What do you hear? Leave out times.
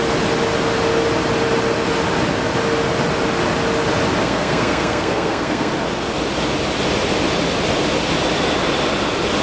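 Loud, steady industrial noise of a foundry hall during a ladle move by overhead crane: a constant hiss-like roar with a steady humming tone running under it.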